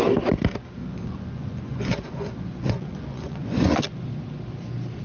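Handling noise from a phone camera being moved: a cluster of sharp clicks and knocks in the first second, a few lighter ticks, then a louder knock just before four seconds in as it is set down on a plastic shooting pad.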